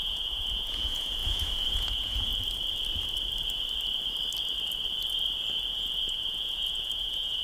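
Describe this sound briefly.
Dense chorus of frogs calling from a bog, a continuous high-pitched ring, described as so loud it almost hurts the ears.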